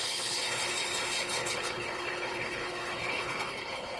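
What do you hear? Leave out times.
JET bandsaw crosscutting a thin board: the blade hisses through the wood over the running motor.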